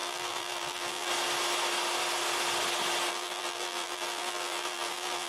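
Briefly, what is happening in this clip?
Bench-top table saw running steadily on one pitch while timber is ripped to width.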